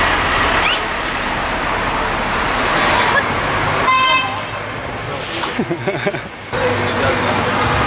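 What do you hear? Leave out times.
Busy city street ambience: steady traffic noise and the chatter of passers-by.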